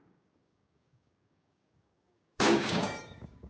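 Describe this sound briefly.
An AK-101-pattern Kalashnikov rifle (Saiga .223) fired semi-automatically.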